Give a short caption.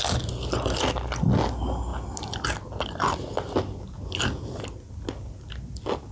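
Crunching and chewing of homemade nachos, tortilla chips loaded with salsa and sour cream: irregular crisp crunches.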